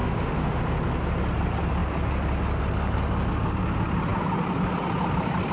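Truck engine idling steadily, a constant low hum.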